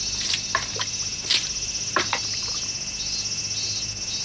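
Summer cicadas droning steadily at a high pitch, with a handful of short sharp sounds over it.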